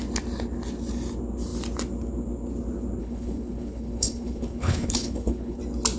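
Light plastic rustles and clicks as a trading card is slid into a clear soft card sleeve and handled, with a soft knock about five seconds in.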